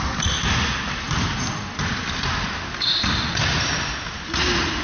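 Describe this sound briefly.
Basketball bouncing and sneakered feet running on a wooden gym floor, a string of uneven knocks that echo in the hall, with children's voices calling out.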